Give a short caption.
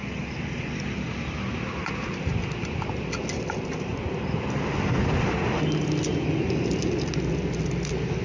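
Hands picking over a nylon cast net with its lead sinker line, the mesh rustling, with a few sharp metallic clicks. A steady low rumble runs underneath.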